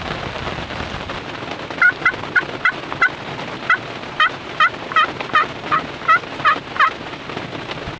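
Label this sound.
turkey call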